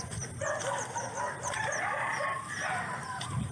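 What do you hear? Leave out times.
Chickens calling in the distance: runs of short repeated clucks, with a rooster crowing.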